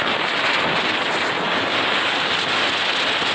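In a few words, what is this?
ground spinner firework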